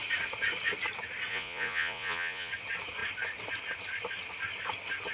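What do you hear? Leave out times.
Pot of beef shank broth at a rolling boil, the water bubbling and popping in quick, continuous small blips.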